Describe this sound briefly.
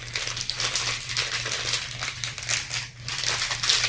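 Small triangular snack wrappers crinkling and rustling unevenly as two people pick them open by hand, with a steady low hum underneath.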